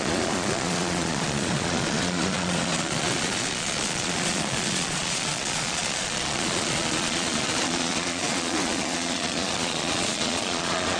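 Road traffic on a wet street: steady tyre hiss and engine noise from passing vehicles, dipping for a few seconds before swelling again.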